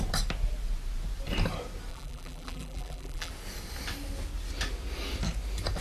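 Scattered light clicks and taps of a screwdriver and needle-nose pliers working on the terminal screws of a plastic ceiling rose, as a bypass wire is fitted into a terminal. A few clicks come close together at the start, another about one and a half seconds in, and a sharper one near the end.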